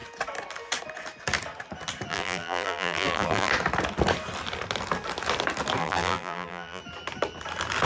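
Hands opening a cardboard trading-card collection box and handling its packaging: a rapid, uneven run of clicks, taps and crinkles, busiest through the middle.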